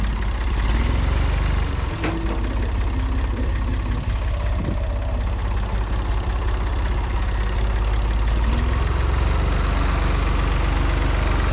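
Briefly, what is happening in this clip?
Massey Ferguson MF30E industrial loader tractor's Perkins diesel engine running steadily under load while the front loader bucket digs into soil and lifts, with a few sharp knocks along the way.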